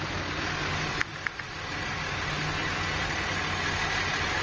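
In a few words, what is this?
fire engine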